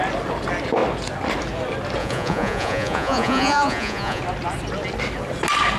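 A metal baseball bat hits a pitched ball near the end: one sharp crack with a short ringing ping. Two sharp knocks come earlier, about a second in, and spectators' voices are heard throughout.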